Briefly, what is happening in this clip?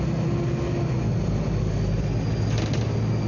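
LAZ articulated city bus at a stop.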